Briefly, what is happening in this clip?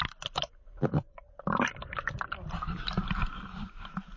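A jumble of sharp clicks, knocks, scrapes and rustling from people squeezing sideways through a narrow cave passage, with handling noise on the camera.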